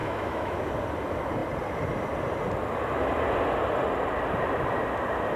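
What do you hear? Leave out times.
Boeing 767-300 jet engines heard during the landing rollout just after touchdown.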